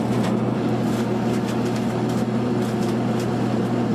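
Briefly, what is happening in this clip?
Machinery running steadily: a constant low hum with a noisy wash over it and faint scattered clicks.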